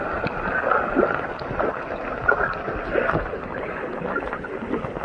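Heavy rain falling on a flooded street, with floodwater running and splashing and many small scattered ticks of drops.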